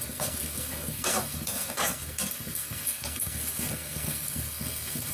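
Chopped onions frying in oil in a steel kadhai, sizzling steadily, while a metal spatula stirs and scrapes against the pan. Sharp scrapes come in quick succession through the first three seconds or so, then ease off to the sizzle.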